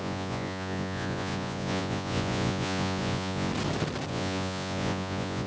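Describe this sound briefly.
Steady, fairly loud crackling background noise with a low hum underneath.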